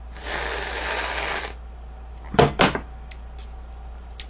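Reddi-wip aerosol whipped-cream can spraying cream onto a slice of castella: a hiss lasting about a second and a half. About a second later come two sharp knocks in quick succession, the loudest sounds.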